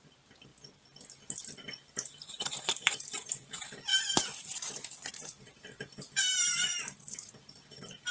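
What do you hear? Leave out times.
A cat meowing a few times in short, high, wavering calls, with pauses between them. Under the calls, faint crackles and clicks of a crunchy oat cookie being handled and broken apart by hand.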